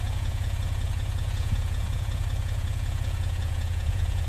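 Engine idling with a steady low hum.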